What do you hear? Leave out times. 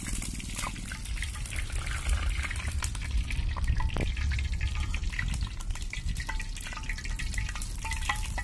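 Fresh curry leaves dropped into hot oil in an iron kadai.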